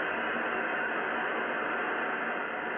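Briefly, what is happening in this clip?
Drake R77 shortwave receiver's loudspeaker giving steady band-noise static while it is tuned across the 20-metre amateur band.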